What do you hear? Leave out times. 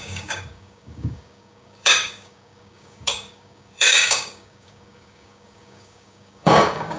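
A kitchen utensil knocking and scraping batter out of a glass mixing bowl.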